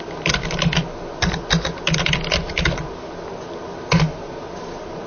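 Computer keyboard typing a short word, a quick run of keystrokes over about three seconds, then one sharper single click a little over a second later.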